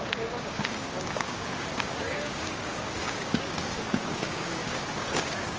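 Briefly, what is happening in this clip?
Steady hiss of falling water in a wet forest, with scattered footsteps and light rustling from someone walking on a dirt trail.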